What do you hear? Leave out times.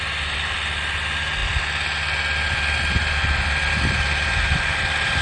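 SAME Laser 90 tractor's air-cooled diesel engine working steadily under load while pulling a harrow through tilled soil.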